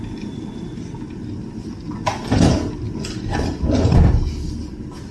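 Kitchen knocks and clunks: a knock about two and a half seconds in, a louder clunk about a second and a half later, and a few lighter clicks around them.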